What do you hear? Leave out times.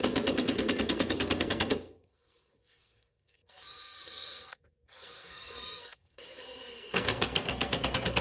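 Metabo cordless drill driving screws into stair timber in a series of short bursts of motor whine, some rising as the motor speeds up. The loudest bursts carry a fast rattling pulse.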